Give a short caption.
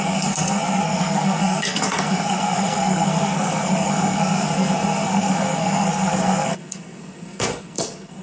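An air fryer's touch panel gives several short high beeps.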